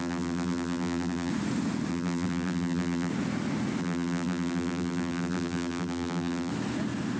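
Superbike engine running loud and steady, with no rise or fall in pitch; it cuts off abruptly near the end.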